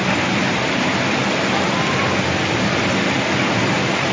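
Steady rush of water pouring through a simulated desert flash flood exhibit, a loud, unbroken roar of falling and flowing water.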